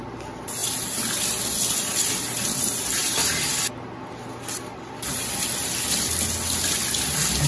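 Kitchen tap running into a stainless steel sink, the stream splashing off gas stove grates being rinsed under it. The splashing eases briefly about halfway through, then picks up again.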